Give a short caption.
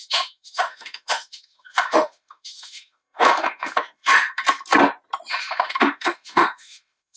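Metal parts of a Mitsubishi DCT470 dual-clutch transmission clinking and knocking as gear sets and components are handled and worked into place in the case: irregular clicks and clunks in clusters.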